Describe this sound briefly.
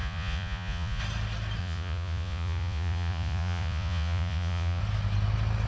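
Farm tractor's diesel engine running steadily under load as it pulls a tillage implement across a field.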